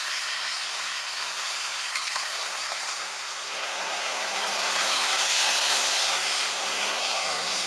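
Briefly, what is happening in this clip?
Sea-Doo personal watercraft (250 PS) running at speed on the sea.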